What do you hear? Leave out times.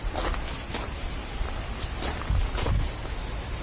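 Pruning shears cutting persimmon stems: a scatter of sharp clicks among rustling leaves, with a few low thumps.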